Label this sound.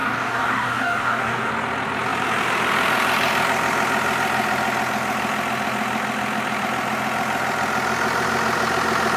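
diesel engine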